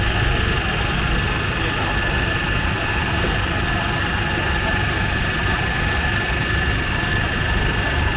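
Steady engine hum with a constant high-pitched whine over it, unchanging throughout.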